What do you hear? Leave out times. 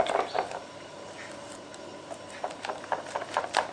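Custard cream being mixed into mascarpone in a bowl.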